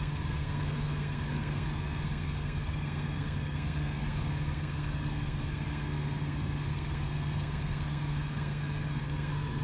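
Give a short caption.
Piper PA-18 Super Cub's engine and propeller running steadily in flight, heard inside the cockpit.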